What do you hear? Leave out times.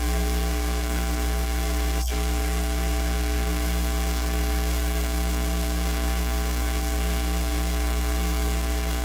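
Steady electrical hum and buzz with a hiss of static, a fault on the recording that covers everything else.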